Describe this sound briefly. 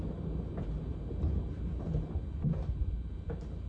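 52-inch Hunter Original ceiling fan with a PSC motor, five blades fitted, running steadily: an even rush of moving air with a low motor hum.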